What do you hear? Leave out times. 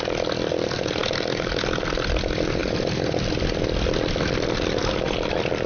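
Supermarine Spitfire's Rolls-Royce Griffon V12 engine running at a steady idle, with the propeller droning, as the aircraft taxis into its parking spot.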